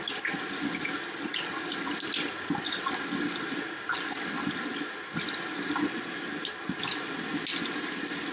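Hot water running from a bathroom sink tap while hands scoop it and splash it onto a face, with scattered small splashes and drips throughout.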